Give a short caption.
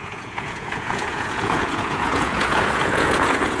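Gravel crunching under the tyres of a 750 W electric children's ATV as it drives up, passes close and draws away.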